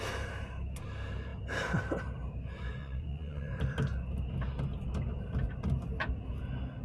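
Engine oil draining from a Cat C12 diesel's oil pan into a drain pan, with the drain plug held in the hole to keep the stream steady. A low steady flow with a few small clicks and knocks from the plug and pan being handled.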